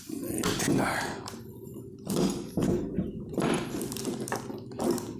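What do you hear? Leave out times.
Handling noise from a smartphone scope-camera adapter having its clamp knobs tightened: several sharp plastic knocks and clicks, with plastic wrap rustling between them.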